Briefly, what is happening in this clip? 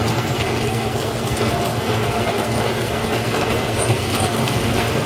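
Steady hiss of rain falling over a steady low electrical hum.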